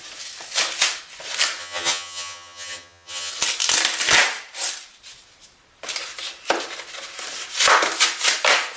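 Cardboard mailing box being opened by hand: irregular scraping, tearing and rustling of cardboard and packing, with a brief near-silent pause a little past the middle.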